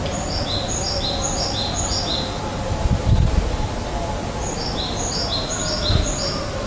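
A small songbird singing two runs of a quick, high phrase of three short notes stepping down in pitch, repeated about four times each: the first run about half a second in, the second around four and a half seconds in. A brief low rumble comes near the middle.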